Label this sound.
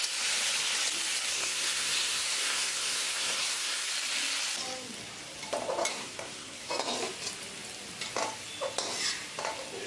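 frying fish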